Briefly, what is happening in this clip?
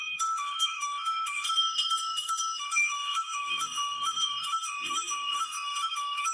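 A handful of cast metal goat bells shaken together by hand. Their clappers strike rapidly, so the bells ring continuously in several overlapping steady tones.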